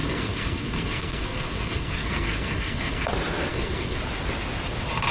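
Cloth rag rubbing paste wax into the wooden body of a jack plane: faint rubbing with a few light ticks, a sharp click about three seconds in, and two short, louder swipes near the end.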